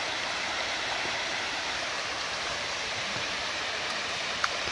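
Steady outdoor hiss like running water or wind, even throughout, with one faint click about four and a half seconds in.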